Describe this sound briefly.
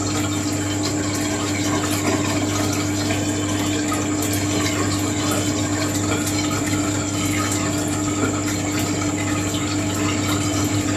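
Saltwater aquarium's water circulation.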